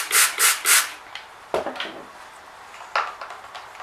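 Stir stick scraping around inside a plastic cup of green acrylic pour paint: five quick strokes in the first second, then two light knocks.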